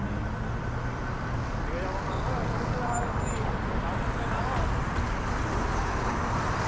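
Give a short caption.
City traffic noise around a car stopped at an intersection.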